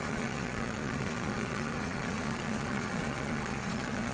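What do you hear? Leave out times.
Mahindra Arjun tractor's diesel engine running at a steady speed while it pulls a land leveler, heard from on board the tractor.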